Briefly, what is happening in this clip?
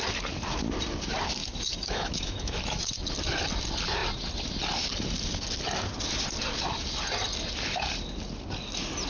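A golden retriever and a St Bernard play-fighting: irregular dog vocal sounds mixed with scuffling as they tussle in snow.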